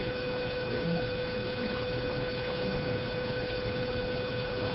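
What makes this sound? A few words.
hum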